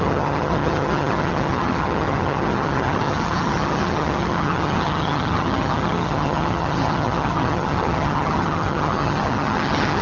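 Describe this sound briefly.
Ferromex freight locomotive's air horn sounding a loud chord in several long blasts separated by short gaps.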